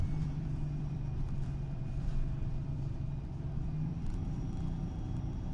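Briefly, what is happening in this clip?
Passenger train running on the elevated line, heard from inside the carriage.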